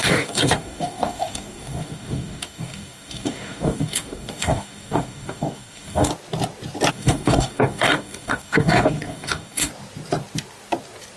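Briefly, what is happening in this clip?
Metal lock parts being handled on a wooden workbench: irregular clicks, light knocks and short scrapes as a profile lock cylinder is pushed into a steel mortise lock.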